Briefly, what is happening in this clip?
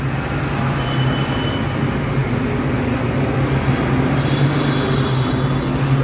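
Tomato pieces sizzling in oil in a stainless steel pan while a metal spatula scrapes and stirs them.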